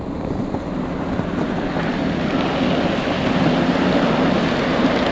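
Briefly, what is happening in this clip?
G-scale model diesel locomotives running on garden track while the plow car pushes through snow: a steady hiss that grows louder as the train nears.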